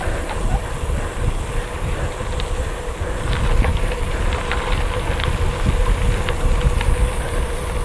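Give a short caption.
Bicycle tyres rolling over a gravel road: a steady crunch full of small clicks from loose stones, with wind rumbling on the microphone.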